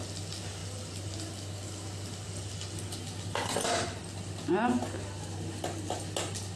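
Raw papaya pieces frying in mustard oil in a pot, a steady low sizzle. Sharp metal clinks come a little before halfway and again several times near the end.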